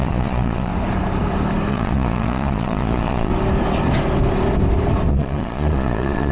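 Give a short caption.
Yamaha NMAX 155 scooter's single-cylinder engine running steadily under way, its drone rising and falling a little with the throttle, over road and wind noise. A few sharp thumps come from the rough concrete surface.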